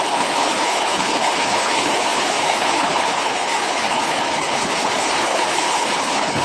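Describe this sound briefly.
Torrential rain pouring steadily onto a wet paved street, an even, unbroken hiss of heavy downpour.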